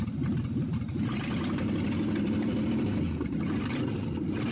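1962 Mercury Comet's engine idling steadily, running off the battery alone with the alternator disconnected.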